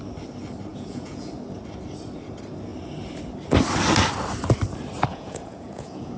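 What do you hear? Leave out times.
Dry-erase marker writing on a whiteboard: faint scratchy squeaks.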